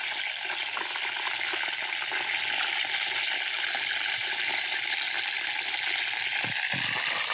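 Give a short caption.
Chicken pieces frying in a wide metal pan.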